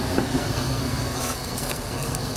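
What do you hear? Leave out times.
Food sizzling on a flat-top griddle as toast fillings cook.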